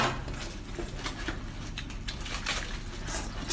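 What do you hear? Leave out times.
Eating-show handling sounds: scattered clinks and taps of skewers and dishes.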